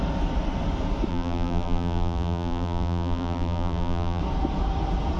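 Steady interior noise of an Indian Railways first class AC sleeper coach: a constant low rumble and hum with a thin, steady high tone above it.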